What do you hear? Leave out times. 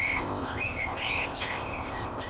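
Wild small birds singing and chirping, many short calls scattered over a steady background hiss.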